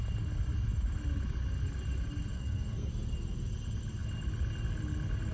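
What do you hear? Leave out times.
Low, steady rumble of a heavily overloaded sugarcane truck's diesel engine labouring as it climbs a muddy field track.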